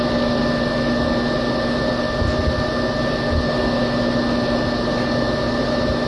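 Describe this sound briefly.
Steady hum and hiss of running endoscopy equipment (video processor, light source and monitor), with a few steady tones held throughout and a couple of faint soft thumps.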